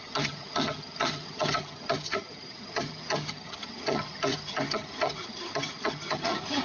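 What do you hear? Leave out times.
Machete chopping into a green bamboo pole.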